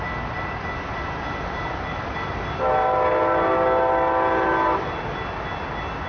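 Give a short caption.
Horn of an approaching Amtrak Pacific Surfliner train.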